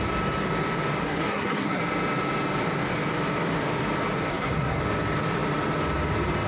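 Steady machine hum with a thin constant whine from a 1986 Maho MH 1000 C milling machine standing powered up; a low rumble thickens about halfway through.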